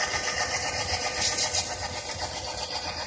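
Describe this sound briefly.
Bachmann SD9 model diesel locomotive running with its DCC sound decoder playing a diesel engine through the model's small speaker: a steady, evenly pulsing engine chug, mixed with the whir of the model's motor.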